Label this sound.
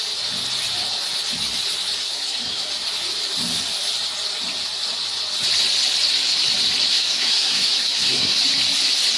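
frying food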